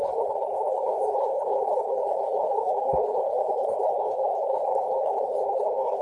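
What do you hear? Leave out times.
Kenwood TS-850SAT on the 160-metre band sounding Morse code.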